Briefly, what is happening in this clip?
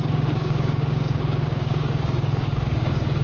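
Mitsubishi Fuso 220PS self-loader truck's diesel engine running steadily as the truck drives slowly along a dirt road under the load of a crawler excavator.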